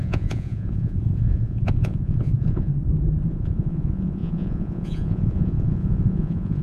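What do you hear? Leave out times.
Bicycle rolling along a concrete path: a steady low rumble of the ride.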